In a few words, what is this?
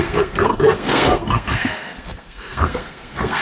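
pig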